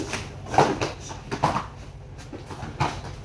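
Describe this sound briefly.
Sharp slaps and thuds of a two-person pencak silat sparring exchange: strikes, blocks and bare feet landing on foam mats, in quick irregular bursts.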